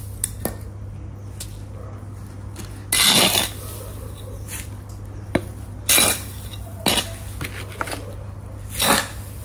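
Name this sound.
clicks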